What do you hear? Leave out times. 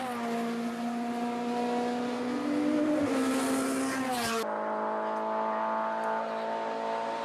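Peugeot 207 S2000 rally car's four-cylinder engine running hard, its pitch stepping up and down with gear changes and throttle. It is heard in several short passes, with abrupt jumps in sound between them.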